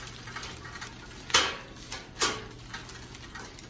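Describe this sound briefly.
Plastic-backed sterile back-table drape crinkling and rustling as gloved hands adjust it.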